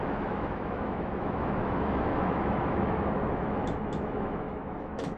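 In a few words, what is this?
steel plant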